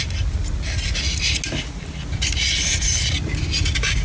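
Light scraping and rubbing, with one sharp click a little over one and a half seconds in, as small plastic model-locomotive parts are handled.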